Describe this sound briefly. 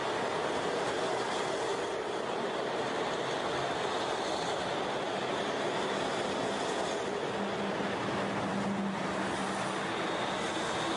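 KiHa 183-series diesel limited-express train moving along a station platform. Its diesel engines run and its wheels roll on the rails with a steady, continuous noise.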